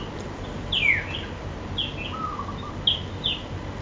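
Birds calling in the background: scattered short high chirps, one falling whistle about a second in, and a lower run of short notes about two and a half seconds in.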